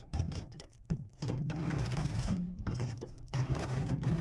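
Footsteps crunching and snapping through dry grass, brush and twigs, over a steady low hum.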